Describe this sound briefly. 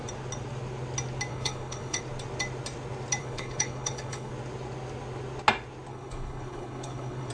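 Metal whisk clinking against the side of a bowl while beating powdered-sugar icing, in a quick irregular run of light ringing clinks.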